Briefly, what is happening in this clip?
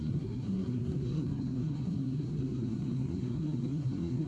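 Steady cabin roar of a jet airliner in flight, heard from inside the cabin at a window seat over the wing. It is a deep, even rushing noise from the engines and the airflow.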